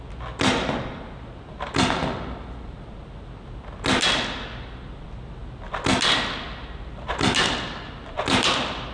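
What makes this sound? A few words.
paintball gun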